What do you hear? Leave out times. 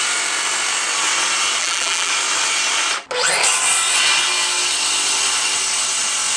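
Cordless circular saw spinning up and cutting through a wooden board.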